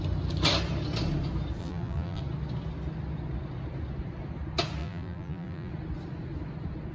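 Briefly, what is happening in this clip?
An engine running steadily, with a few sharp knocks.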